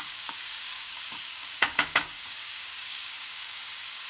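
Chopped onions and cumin seeds sizzling steadily in hot mustard oil in a frying pan as they start to brown, stirred with a wooden spatula. About two seconds in, the spatula knocks sharply against the pan three times in quick succession.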